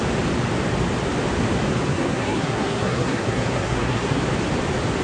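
River water rushing steadily over rocky cascades and small falls: a continuous, even roar of white water.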